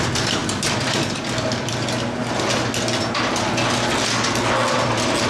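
LiftMaster garage door opener switching on suddenly and running, a steady motor hum under an irregular rattle and clatter from the drive and the door moving along its tracks.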